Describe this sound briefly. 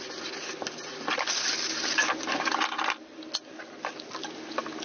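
Paper tissue rubbing as the compass indicator's glass and dial parts are wiped clean, in several spells of scrubbing, with light clicks and taps from small parts being handled.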